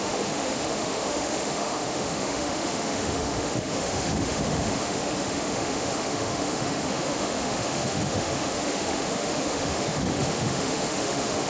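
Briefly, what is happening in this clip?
River water pouring over a low dam spillway and rushing through rocky whitewater rapids: a steady, dense rush of water.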